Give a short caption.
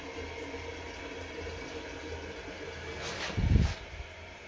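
American Standard tank-type toilet flushing.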